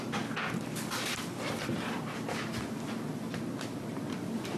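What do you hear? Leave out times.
Pomeranian chewing and gnawing on a plush toy.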